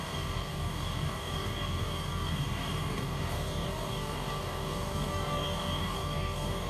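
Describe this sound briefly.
Panasonic non-inverter air conditioner's outdoor unit running steadily while being charged with R410A refrigerant: a constant hum from the compressor and condenser fan, with several thin, steady whining tones above it.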